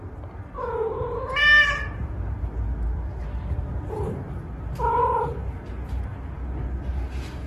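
A cat meowing four times: a short meow at the start, then a long drawn-out yowl about half a second in that rises in pitch and is the loudest call, then two shorter meows around three and a half and four and a half seconds in.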